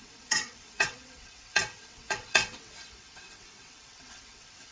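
A spoon knocking against a plate and the pan's edge as chopped leaves are scraped off the plate into the pan: six sharp clicks over about three seconds, then it stops.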